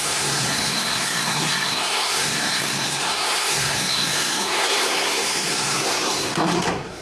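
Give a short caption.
Angle grinder with a flap wheel grinding old rivet heads down flush on a steel truck frame.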